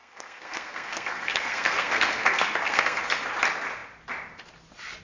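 Audience applauding a poet as he takes the microphone. The clapping rises quickly, holds, then dies away to a few last claps near the end.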